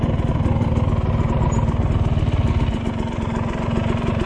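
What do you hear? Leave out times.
Husqvarna TE300i 300 cc two-stroke dirt bike engine running under load on a trail ride.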